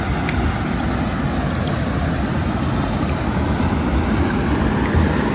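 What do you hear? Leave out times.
Steady wind buffeting the microphone over faint lapping lake water, with a few faint ticks.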